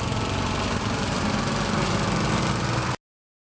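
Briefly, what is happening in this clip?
Walk-behind push lawnmower's small gasoline engine running steadily while cutting grass.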